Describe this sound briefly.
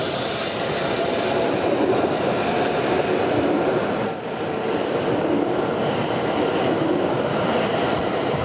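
W7 series Shinkansen pulling out of the station, its cars passing close by.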